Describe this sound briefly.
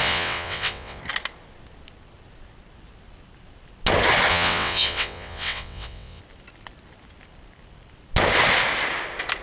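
K98k Mauser bolt-action rifle firing 8mm Mauser.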